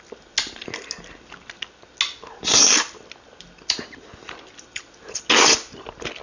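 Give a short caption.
Close-miked wet chewing and mouth sounds of a person eating duck meat and draw-textured ogbono soup with his fingers, with irregular sharp smacks, several of them louder, scattered throughout.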